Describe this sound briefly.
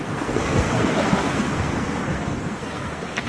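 Small sea waves washing and splashing against the rocks at the water's edge, with wind on the microphone.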